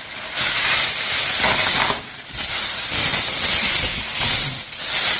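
Thin plastic shopping bags crinkling and rustling loudly as a hand rummages through them, opening a black plastic bag.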